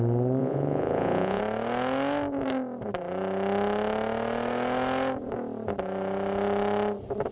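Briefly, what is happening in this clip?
Exhaust of a 2010 Hyundai Genesis Coupe's 3.8 V6 with muffler and resonator deleted (straight-piped behind the cats), heard right at the tips. It revs hard up through the gears with quick drops at each shift.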